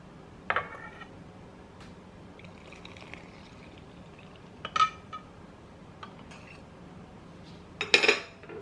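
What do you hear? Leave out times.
Clinks and knocks of glass and metal as yeast water is poured from a glass bowl into a stainless steel mixer bowl.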